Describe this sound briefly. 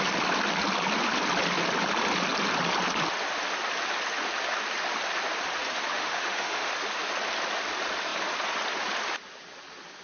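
Small forest stream splashing and rushing over mossy rocks in a little cascade, a steady noise of running water.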